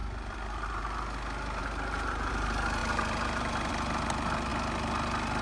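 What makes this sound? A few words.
diesel engine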